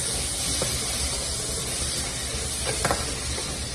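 Speckled beans frying in a steel pot with freshly added coconut cream, sizzling steadily as a wooden spoon stirs them, with a couple of faint knocks of the spoon against the pot.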